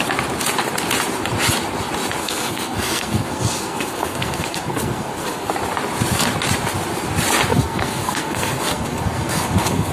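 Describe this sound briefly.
A sheet of coloured paper being folded and pressed into creases by hand: irregular rustling and sharp crackles of the paper.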